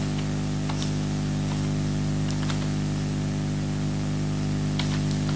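Steady low electrical mains hum with a few faint, scattered computer keyboard clicks, including a small cluster about five seconds in, as text is typed.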